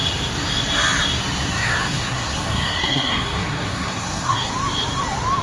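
A siren, its tone sweeping rapidly up and down about three to four times a second, starting about four and a half seconds in, over steady outdoor background noise.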